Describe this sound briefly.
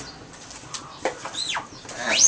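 Rubber squeegee squeaking as it is dragged across a silkscreen while white water-based base ink is laid on a T-shirt.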